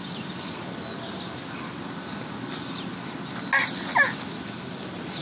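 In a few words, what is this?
cat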